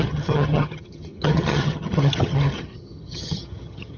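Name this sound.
cloth rustling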